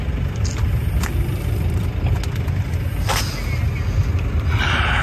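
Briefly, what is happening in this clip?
Low, steady engine rumble of a vehicle running.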